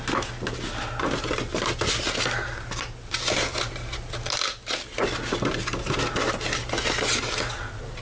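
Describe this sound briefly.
A Martha Stewart handheld decorative corner punch snapping again and again as it cuts the corners of folded pattern paper, with the paper rustling as it is shifted between punches.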